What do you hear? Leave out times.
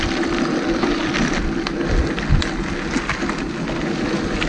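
Mountain bikes rolling over a gravel forest road, with birds chirping.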